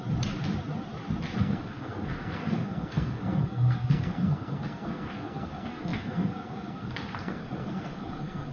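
Footsteps on a wooden parquet floor, faint clicks at an irregular walking pace, over a low murmur of distant voices.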